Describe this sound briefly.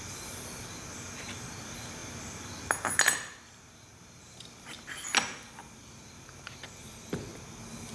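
Steel transmission gears and shaft parts clinking as they are handled and fitted together by hand: a few light clinks.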